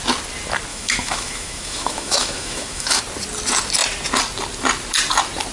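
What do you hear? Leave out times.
Close-up crunching and chewing of crisp raw vegetables such as cucumber and celery.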